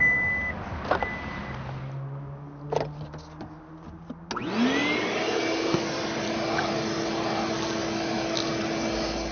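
A 400-watt shop vac is switched on about halfway through. Its motor spins up with a quick rising whine and then runs steadily, sucking through the hose. Before it starts there are only a few faint clicks.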